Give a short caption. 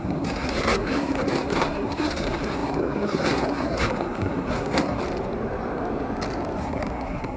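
Tissue paper rustling and crinkling inside a cardboard shoe box as a hand handles it, in irregular scratchy spells.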